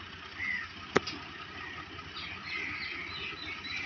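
Tractor engine running steadily, heard as a low rumble, with faint high chirps above it and one sharp click about a second in.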